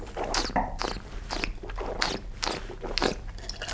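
A wine taster slurping white wine from a glass, drawing air through it in the mouth, in a quick run of short wet sucking strokes, about three or four a second.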